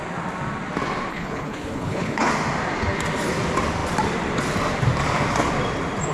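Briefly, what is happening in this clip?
Background chatter of indistinct voices in a sports hall.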